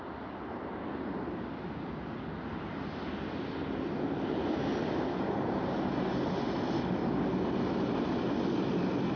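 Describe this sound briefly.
De Havilland Canada Dash 8-100 twin-turboprop engines and propellers running loud as the aircraft rolls along the runway after landing.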